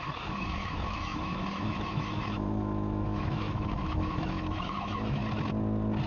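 Air-powered 90-degree die grinder with a carbide bit running at high speed and cutting into metal: a steady whine under a grinding rasp. The rasp eases off briefly about two and a half seconds in and again near the end as the bit comes off the metal while the tool keeps spinning.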